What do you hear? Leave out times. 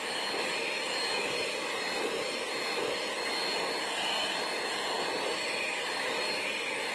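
Handheld vacuum cleaner running steadily with a high motor whine, its crevice nozzle held against a cat's coat to suck up loose fur during brushing.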